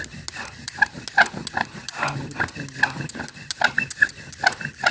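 Bow drill: the wooden spindle squeaking and rubbing in the hearth board's notch with each stroke of the bow, about two or three squeaks a second.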